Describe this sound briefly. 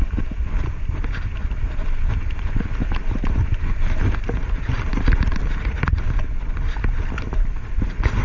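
Wind buffeting the microphone of a camera on a moving bicycle, together with tyre and road noise and frequent rattling clicks from the bike over the road surface.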